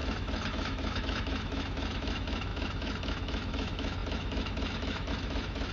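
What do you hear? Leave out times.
Industrial twin-needle sewing machine stitching leather, a fast, even rattle of the needle stroke.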